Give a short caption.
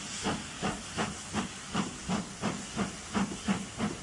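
Stanier 'Black 5' two-cylinder 4-6-0 steam locomotive 45212 starting a train. A steady loud hiss of escaping steam comes first.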